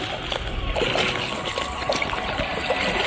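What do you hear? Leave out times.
Water splashing and trickling around a small boat moving on a river.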